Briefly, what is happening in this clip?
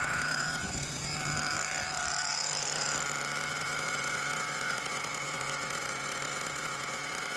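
Small nitro engine of a Kyosho Inferno NEO ST 3.0 RC car idling steadily.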